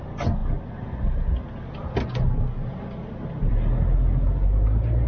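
Truck engine rumbling, heard from inside the cab, with a few sharp clicks and knocks. About two-thirds of the way through, the rumble becomes much louder and heavier and stays that way.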